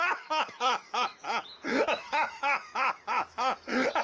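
A man laughing heartily and without pause, in a fast run of pitched "ha" syllables, about five a second, each rising and falling in pitch. This is the deliberate, sustained laughter of laughter yoga.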